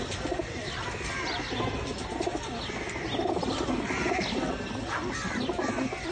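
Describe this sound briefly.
Domestic flying pigeons cooing over and over, with higher chirping calls mixed in.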